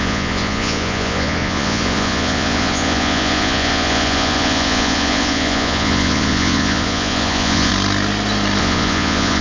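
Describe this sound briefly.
Case 235 compact tractor engine running steadily close up as the tractor drives, its engine speed changing a few times.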